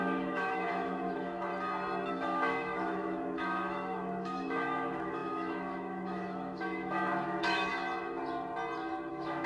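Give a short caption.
Church bells ringing continuously, strike after strike overlapping into a dense, sustained peal.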